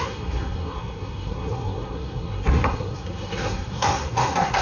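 A small paper cup is set down on a wooden table with one sharp knock about halfway through. A quick run of lighter clicks and knocks follows near the end.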